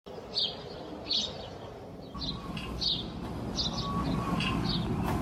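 Sparrows chirping faintly: short single chirps about once a second, over a faint steady background hiss.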